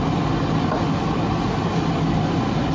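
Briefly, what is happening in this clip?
Steady low rushing kitchen background noise.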